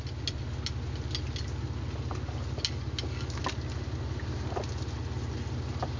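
Fishing boat's engine running steadily with a low drone, under scattered light metallic clicks from the net's stainless-steel closing rings being handled on their cable.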